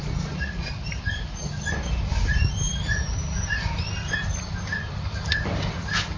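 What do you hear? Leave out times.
Steady low rumble of an electric fan blowing close by.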